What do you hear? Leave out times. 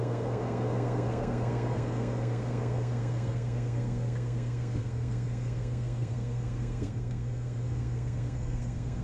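An ATR 72's turboprop engines and propellers drone inside the cockpit as a loud, steady low hum.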